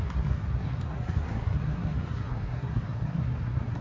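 A steady low machine hum, with soft footsteps on dirt.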